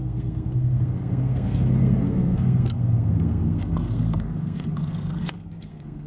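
Small wrench clicking and scraping on the metal throttle-cable adjuster lock nut of a Harley-Davidson handlebar as it is tightened: a few sharp clicks over a loud, steady low mechanical hum. The hum drops suddenly about five seconds in.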